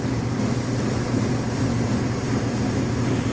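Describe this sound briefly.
Steady mechanical drone of running machinery.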